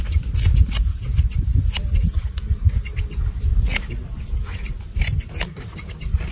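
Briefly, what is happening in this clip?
Barber's scissors snipping hair along a comb: quick, irregular runs of crisp metallic snips.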